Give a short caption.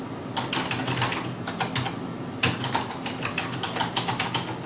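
Typing on a computer keyboard.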